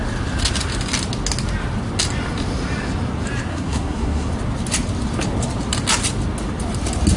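Small steel screws and rods being worked out of a brass model engine's cylinder assembly by hand, giving scattered light metallic clicks and taps. The sharpest click comes about seven seconds in.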